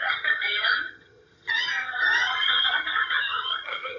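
Young women's voices from a video played back on a screen's speaker: a short burst of talk, a brief pause, then a long stretch of high, excited squealing as they hug.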